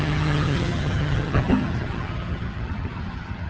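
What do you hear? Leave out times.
Street traffic: cars driving past on a wide city road, each swelling up and fading away.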